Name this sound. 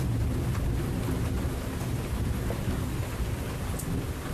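thunderstorm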